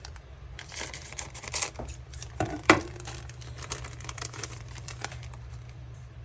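Clear plastic packaging being handled and opened to take out thin metal craft dies: irregular crinkling and rustling, with a sharp tap about two and a half seconds in.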